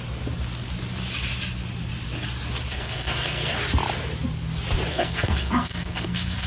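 Pages of a paper journal being turned and handled: faint paper rustles and a few soft knocks, the loudest about five seconds in, over a low steady hum.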